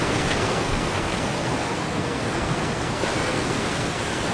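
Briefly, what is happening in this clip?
Heavy ocean surf breaking against a rocky shore, a steady loud rush of water, with wind blowing across the microphone.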